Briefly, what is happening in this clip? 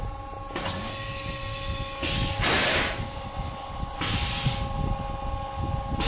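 Compressed air hissing on a cold-box core shooting machine: four short bursts.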